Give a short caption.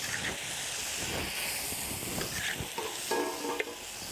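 Chicken pieces with onion and tomato sizzling in hot oil in a wok, while a metal spatula stirs and turns them with irregular scrapes and knocks against the pan.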